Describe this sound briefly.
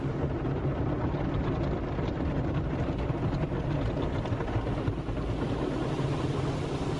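Automatic car wash heard from inside the car.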